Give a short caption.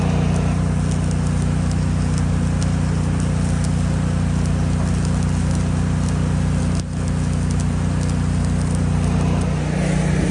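A motor running steadily at a constant speed.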